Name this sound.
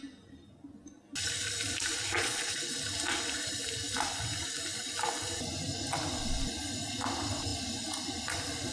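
boiling water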